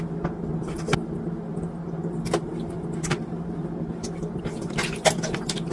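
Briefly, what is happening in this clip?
Hands cleaning raw chicken gizzards in a pot of water.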